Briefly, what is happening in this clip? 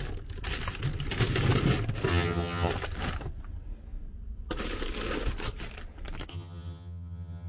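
Plastic food packaging crinkling and rustling as packs of frozen food are handled and stuffed into a compact fridge-freezer. It comes in two stretches.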